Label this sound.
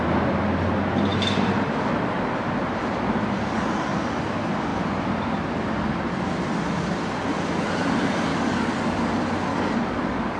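tram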